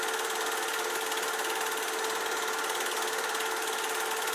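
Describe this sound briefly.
Film projector running steadily: an even mechanical whir with a constant pitched hum that does not change.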